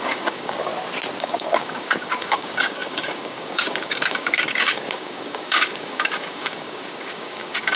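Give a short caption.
Small twig fire crackling with irregular sharp pops, mixed with light clicks and clinks from fire-kit items (flint, steel striker, small tin) being handled.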